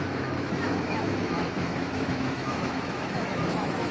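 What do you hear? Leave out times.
Loud, steady city-street traffic of heavy vehicles such as buses and trucks running.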